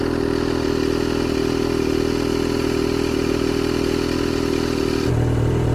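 Snowmobile engine idling steadily, its note changing abruptly near the end.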